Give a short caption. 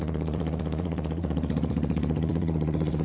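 Yamaha Byson motorcycle's single-cylinder engine idling steadily through an aftermarket Akrapovic-style racing slip-on exhaust.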